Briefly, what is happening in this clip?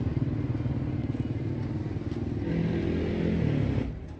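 Motorbike engines running in street traffic.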